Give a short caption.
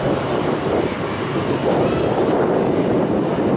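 Boeing 737-800's CFM56 turbofan engines during the landing rollout: a loud, steady jet rumble as the airliner slows down the runway after touchdown.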